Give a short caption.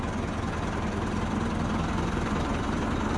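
Farm tractor's diesel engine running steadily as the tractor is driven slowly.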